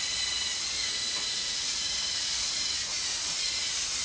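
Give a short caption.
LEGO Mindstorms NXT servo motors and their gear trains whining as a line-following robot drives along, the pitch wavering up and down as the motors change speed to steer along the line.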